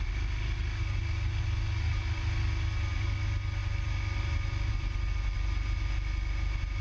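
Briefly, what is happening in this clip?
Motorcycle engine running steadily at road speed, heard from on board.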